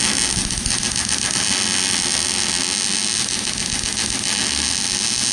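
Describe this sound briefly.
Wire-feed welder arc.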